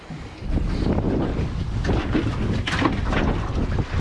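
Strong wind buffeting the microphone: a heavy, uneven low rumble that comes in about half a second in and keeps on.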